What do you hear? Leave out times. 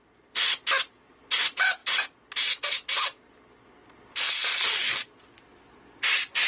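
Can of compressed air hissing through a straw into a laptop's cooling vent, blowing dust out of the fan's heatsink.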